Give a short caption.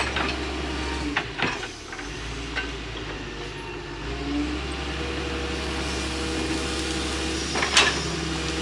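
Excavator's diesel engine running steadily, its pitch rising and falling as it works under hydraulic load, with a few sharp knocks from the machine working.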